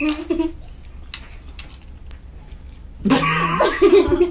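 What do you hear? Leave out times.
Short bursts of laughter, one a high squeaky giggle, with scattered small clicks and cracks of crab shells being picked apart by hand between them.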